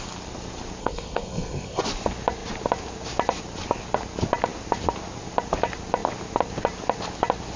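A run of faint, sharp, irregular clicks and ticks, two or three a second, some coming in quick pairs.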